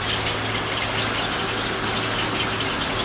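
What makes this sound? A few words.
ambient noise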